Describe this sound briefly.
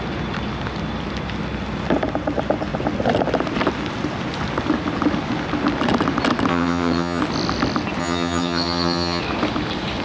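Rain falling.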